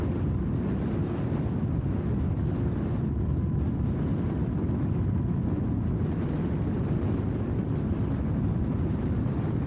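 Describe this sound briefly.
Twin electric motors and propellers of a small cardboard RC plane humming steadily in flight, with a held tone and wind rushing over the onboard microphone.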